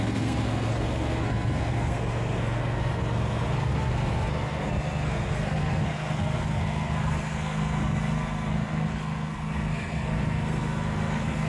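Engine of an amphibious rigid-hulled inflatable boat running at a steady pitch as the boat drives on its wheels across wet sand, over a hiss of wind and surf. Near the end there is a louder rush of water as the boat rolls into the breaking waves.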